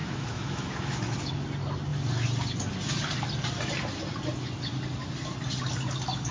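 Water splashing and dripping as live river prawns are washed by hand in a basin of water and lifted out, with a steady low hum underneath.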